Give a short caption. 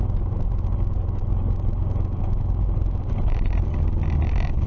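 Steady low rumble of a car's engine and tyres heard from inside the car through a dashcam microphone.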